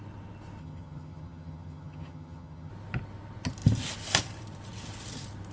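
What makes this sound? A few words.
hand mixer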